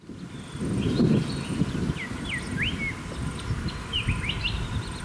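Birds calling, a string of short rising and falling chirps and whistles with a brief trill near the end, over a low, uneven rumble. The sound fades in during the first second.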